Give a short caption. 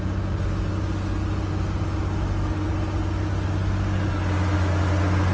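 Tractor engine running steadily under way, heard from inside the cab as a low, even hum.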